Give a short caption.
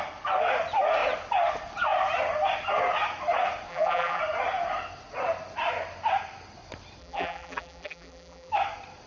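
Beagles baying, a rapid run of repeated high yelping cries while they trail game by scent.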